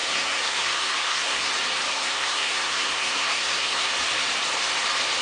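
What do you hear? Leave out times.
Daikon radish, cucumber and minced beef sizzling steadily in a hot wok.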